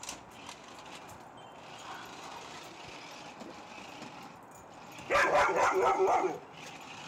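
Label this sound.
dog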